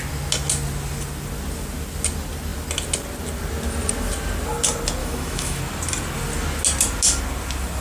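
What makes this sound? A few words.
hand tools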